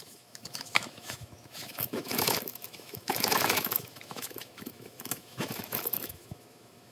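Hands handling a soft zippered fabric bag: faint rustling and small clicks from the zipper pull and fabric, with two longer rasps about two and three seconds in.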